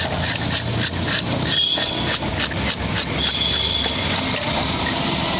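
Rapid, regular scraping strokes of a spiked fish scaler being dragged over a carp's scales, about four or five strokes a second, over a steady low engine rumble.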